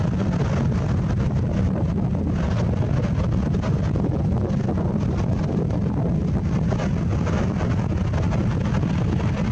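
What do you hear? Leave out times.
Wind buffeting the microphone: a loud, steady low rumble with a hiss above it that never lets up.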